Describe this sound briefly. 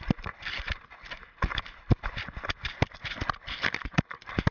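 Collar-mounted camera on a running dog, knocking and rattling with every stride, mixed with paws crunching over gravel and snow.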